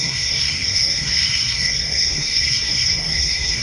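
Crickets trilling in a steady chorus over a low hum of room tone.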